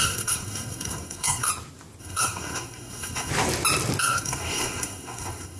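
Dog chewing a plush squeaky toy, the squeaker giving about seven short, sharp squeaks in irregular bursts, some in quick pairs.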